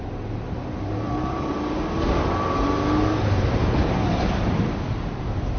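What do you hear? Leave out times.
Subaru Legacy Touring Wagon 2.0GT's turbocharged EJ20 flat-four idling through its twin exhaust tips.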